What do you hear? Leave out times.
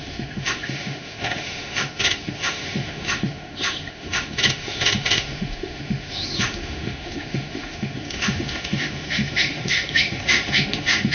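Pride of lions lapping water.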